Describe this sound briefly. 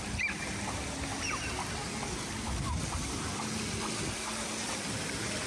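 Water from an ornamental fountain running and splashing in a steady hiss.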